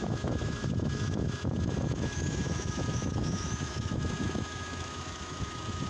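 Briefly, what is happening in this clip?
Freshly rebuilt Renault Energy four-cylinder petrol engine idling steadily on its first runs, with a faint steady whine over the rumble.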